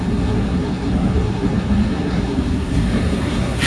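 A steady low rumble of background noise, with one short, sharp crackle near the end.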